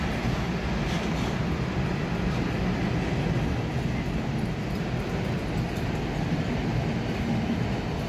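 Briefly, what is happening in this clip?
Freight train hauled by an electric locomotive rolling past, a steady noise of wheels on the rails with no let-up.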